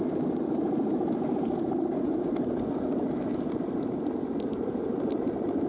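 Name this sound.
kite hummer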